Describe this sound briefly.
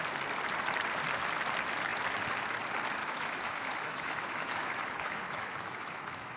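A large audience applauding.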